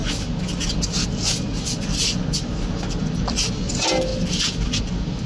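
Rustling and scraping of bags being handled and set down on a swing's cushioned seat to load it for a load test, with one louder knock about three and a half seconds in.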